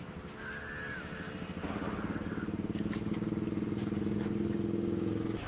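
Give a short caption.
Motor vehicles running past on a road.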